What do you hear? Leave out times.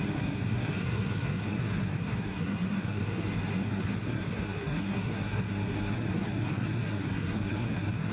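Engine and propeller of a de Havilland Canada DHC-2 Beaver floatplane droning steadily in flight, heard from inside the cabin.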